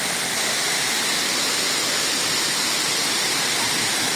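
Steady, even rush of Pongour Falls, a wide tiered waterfall, with water pouring down over rock ledges into the pool below.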